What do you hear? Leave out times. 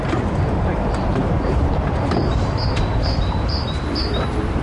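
Outdoor traffic and birdsong.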